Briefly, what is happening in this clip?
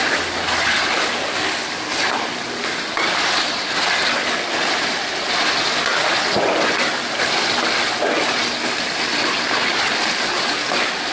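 Mutton pieces sizzling steadily as they fry in ghee in a steel kadai, being browned (bhuna), while a steel spatula stirs them, scraping and knocking against the pan with frequent sharp clicks.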